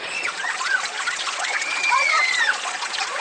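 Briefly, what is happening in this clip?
Spring water gushing out and splashing down into a stream in a steady rush, with a few short rising-and-falling calls heard over it.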